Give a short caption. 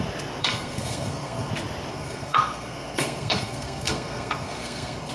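Kitchen knife cutting raw chicken breast on a cutting board: scattered light taps and clicks of the blade on the board.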